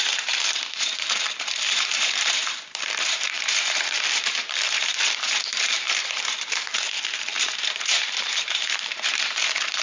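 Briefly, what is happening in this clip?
Clear plastic zip-lock bags of small plastic building bricks being handled and shuffled: the plastic crinkles and the loose bricks rattle inside. The noise stops for a moment several times.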